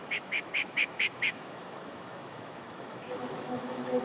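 A bird calling: a quick run of seven short, evenly spaced notes over about a second and a half, over the faint rush of the river.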